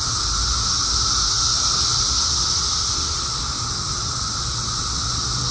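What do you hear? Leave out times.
Chorus of cicadas calling in the woods.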